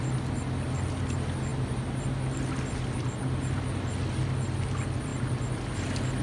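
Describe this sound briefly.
Steady low drone of a boat engine running at an even speed.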